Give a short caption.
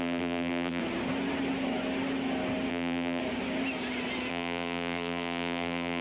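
Ponsse Ergo forestry harvester working a log.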